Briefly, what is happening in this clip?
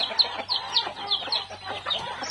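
A flock of free-range chickens and roosters clucking and calling over one another, with many short, overlapping chirps throughout.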